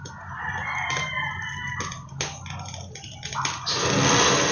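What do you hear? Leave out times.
Kerosene stove burner fuelled with used cooking oil: scattered crackling ticks as the preheated burner vaporizes the oil.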